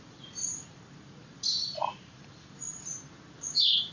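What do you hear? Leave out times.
Small birds chirping faintly: many short, high chirps scattered throughout, with an occasional lower whistle that slides down in pitch.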